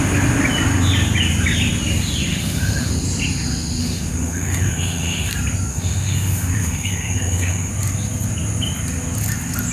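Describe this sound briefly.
Outdoor ambience.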